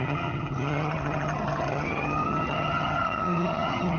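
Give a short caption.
Ariel Nomad R's engine revving hard at speed, heard on board. The pitch climbs.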